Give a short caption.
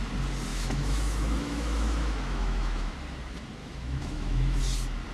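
Scion tC's 2.5-litre four-cylinder engine running at low revs as the car creeps in reverse, a low hum heard from inside the cabin that swells and eases as the throttle changes.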